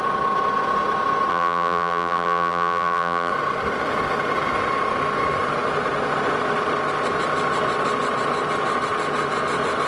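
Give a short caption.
Metal lathe running steadily with a constant whine while a tool takes a light facing cut, about ten thousandths deep, on a steam-locomotive throttle valve turned between centres.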